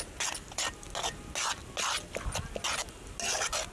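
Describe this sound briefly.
A steel spatula scraping around a black iron kadai, stirring thick ground-paste curry gravy.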